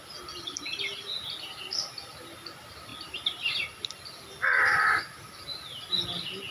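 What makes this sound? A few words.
crow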